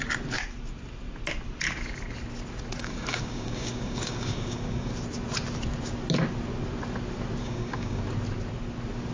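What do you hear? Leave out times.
Light plastic clicks and taps of hands handling a Play-Doh tub, pink dough and a plastic extruder tool.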